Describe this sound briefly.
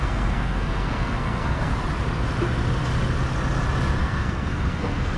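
Steady city street traffic noise: cars and a motor scooter running in the road alongside, with a constant low rumble.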